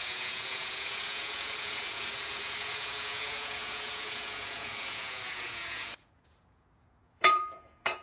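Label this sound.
welder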